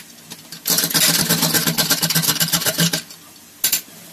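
Whole nutmeg being grated on a small handheld metal grater: a quick run of dry scraping strokes lasting about two seconds, followed by a couple of light clicks near the end.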